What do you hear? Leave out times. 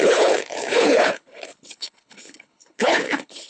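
Zipper of a small hard-shell camera cleaning kit case being unzipped in a couple of long rasping pulls.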